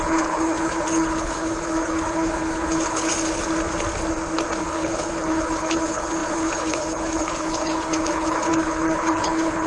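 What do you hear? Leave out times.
RadRover fat-tire e-bike cruising at steady speed on a paved trail: a constant droning whine from its rear hub motor and fat tyres rolling on the asphalt.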